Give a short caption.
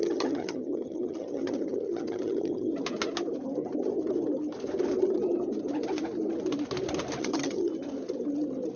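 A flock of domestic pigeons cooing continuously, many birds overlapping at once, with occasional short clicks.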